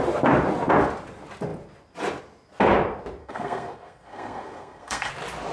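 Long sawn wooden boards knocking and clattering against each other and the plank floor as they are picked up and shifted. Several knocks come in the first second, and the loudest, sharpest clack comes about three seconds in, with another knock near the end.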